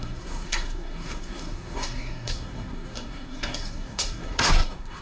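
Dogs' claws clicking and tapping on a hardwood floor as they walk in through a doorway, scattered irregular clicks over a low steady hum, with a louder knock near the end.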